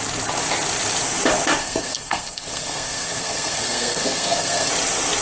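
Minced meat (keema) sizzling steadily in oil and masala in a pan as it is fried with ground coriander, with a few sharp knocks of a wooden spatula against the pan between about one and two seconds in.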